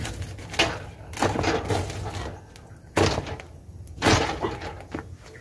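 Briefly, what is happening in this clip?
Potting work with a hand trowel and potting soil: about five short scrapes and rustles with quiet gaps between.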